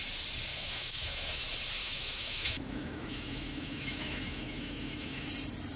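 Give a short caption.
Cumin seeds sizzling in hot oil, a steady frying hiss.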